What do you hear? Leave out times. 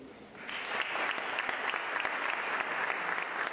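Audience applauding.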